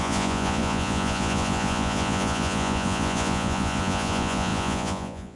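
Lawn mower engine cranking on its electric starter for a cold start with the choke on, turning over fast and steadily for about five and a half seconds, then stopping without catching.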